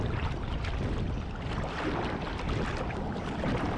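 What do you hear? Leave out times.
Shallow seawater sloshing and lapping around a waterproof action camera held at the surface, over a steady rumble of wind on the microphone.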